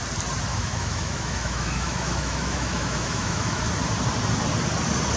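Steady background noise with a continuous low rumble and an even hiss, with no distinct event standing out.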